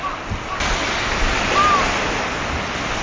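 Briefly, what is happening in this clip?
Strong wind buffeting the microphone in gusts over the wash of choppy waves.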